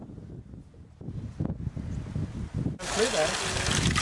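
Low wind rumble on the microphone. About three seconds in it gives way to water running and splashing in a stone Inca fountain channel, with a man's voice over it.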